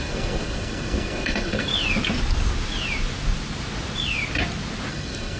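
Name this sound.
bird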